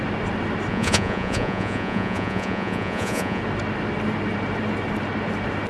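Ambience of an open football stadium during a training session: a steady wash of background noise with a low hum, and a couple of faint knocks and a distant call just over half a second in.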